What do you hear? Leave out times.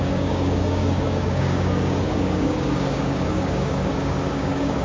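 A steady low machine hum with several stacked low tones, over a constant noisy background.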